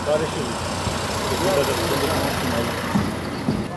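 A car driving slowly out past the microphone, its engine running at low speed, with a hiss of tyres that swells through the middle and eases off near the end.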